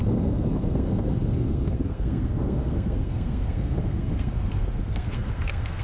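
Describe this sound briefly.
Wind rushing over the camera microphone on a hang glider in flight: a loud, steady, buffeting rumble.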